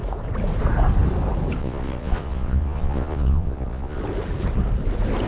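Wind buffeting the microphone over the wash of sea water, with the splashes of a canoe paddle dipping through its strokes.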